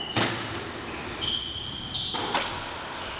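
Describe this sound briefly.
Squash rally.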